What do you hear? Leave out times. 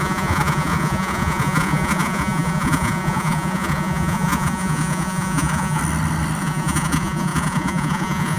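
Kaset Pattana tracked rice combine harvester, with a Hino 195 turbo diesel, running steadily under load while harvesting. It gives an even engine drone with a thin, wavering high whine over it, and grows slightly fainter as the machine moves away.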